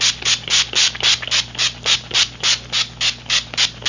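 A finger-pump mist bottle of setting spray being spritzed at the face in quick, even pumps, about four hissing sprays a second.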